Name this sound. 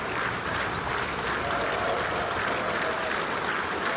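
applause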